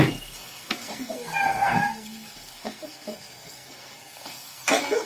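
Onions and ginger-garlic paste sizzling in hot mustard oil in a kadai while a spatula stirs and scrapes the pan. There are sharper scrapes or knocks over the sizzle, the loudest just after the start and another near the end, and a brief pitched squeak about two seconds in.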